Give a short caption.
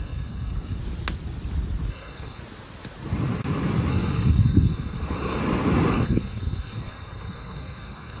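A high-pitched insect trill, probably crickets, runs unbroken throughout. Under it come intermittent low rumbling swells and a few sharp clicks.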